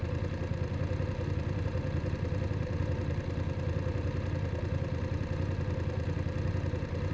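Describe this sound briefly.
BMW F850 GS's parallel-twin engine idling at a standstill.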